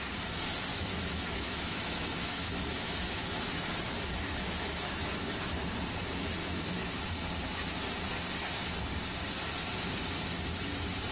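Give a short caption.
O-Train Confederation Line light-rail train running at speed, heard from inside the passenger car: a steady low rumble of wheels on the rails.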